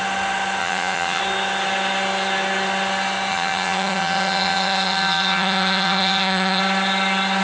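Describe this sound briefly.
Spindle motor of a homemade manual copy router running steadily with a whine, its small bit cutting into the workpiece.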